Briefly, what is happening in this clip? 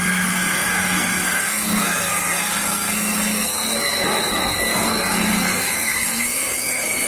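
Homemade table-mounted circular saw cutting a board, with a vacuum cleaner drawing the debris off through a suction hood over the blade.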